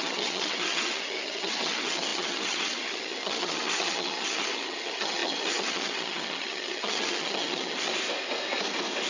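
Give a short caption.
A JR Freight container train's flat wagons passing steadily, wheels clicking over rail joints in a continuous clatter with a rumble beneath.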